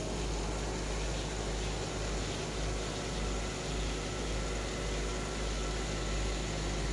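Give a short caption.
Belt-driven wood lathe running steadily, its motor and drive belt giving a continuous low hum.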